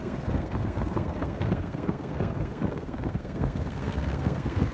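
A light helicopter running close by, its main rotor chopping steadily, as it sits on the ground and lifts off overhead.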